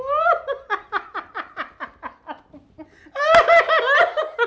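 A man and a woman laughing hard, in a quick run of short, high-pitched laughs, each falling in pitch. The laughter breaks out again louder about three seconds in.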